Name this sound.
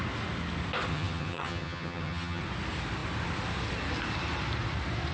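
vehicle engine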